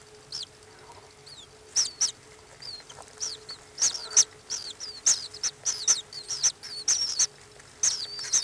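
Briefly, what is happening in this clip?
Common kingfishers calling inside the nest chamber.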